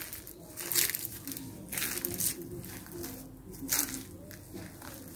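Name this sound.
dry leaves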